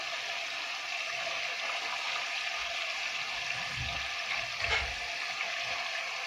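Hot oil sizzling steadily under fried liver, bell pepper and garlic in a pan, with a few soft bumps and a click about four and a half seconds in as tomato wedges are set in by hand.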